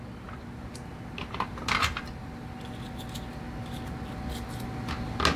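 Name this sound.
metal pick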